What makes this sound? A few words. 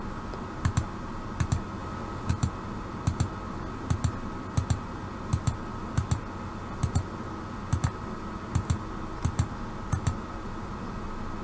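computer mouse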